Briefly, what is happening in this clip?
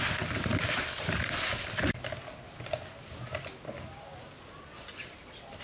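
Chunks of guava coated in salt, sugar and chili powder being tossed and stirred in a plastic bowl with a spoon and a plastic-gloved hand.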